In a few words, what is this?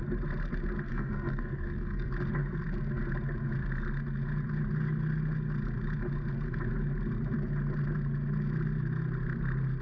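UTV engine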